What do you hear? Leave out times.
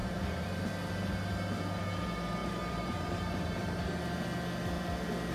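Mollart deep-hole drilling machine running under load: a steady mechanical hum from its pump motor and drilling spindles, made of several steady tones.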